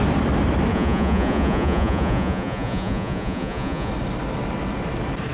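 Steady low machinery rumble with a faint hum, which drops somewhat in level about two and a half seconds in.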